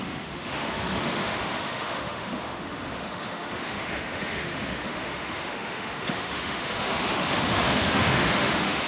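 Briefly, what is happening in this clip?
Ocean surf: small waves breaking and washing up a sandy beach.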